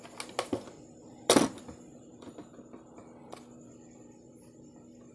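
Small plastic parts of a pocket drone and its battery tray being handled, giving several sharp clicks and taps, with the loudest clatter about one and a half seconds in and a few lighter ticks after it. A faint steady hum runs underneath.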